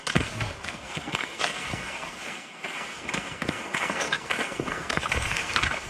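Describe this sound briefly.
Skis running over groomed snow: an uneven scraping hiss broken by many small knocks and clatters. At times a low rumble of wind on the microphone rises under it.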